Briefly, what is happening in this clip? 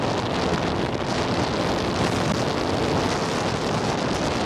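Motorcycle engine running under way.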